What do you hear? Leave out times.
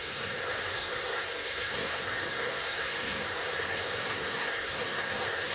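Belt grinder running steadily while a steel knife blade forged from old railway rail is ground on its belt, the grinding noise swelling and easing as the blade is worked.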